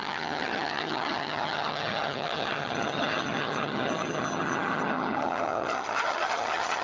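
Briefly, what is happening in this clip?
U.S. Navy Blue Angels F/A-18 Hornet jets flying past.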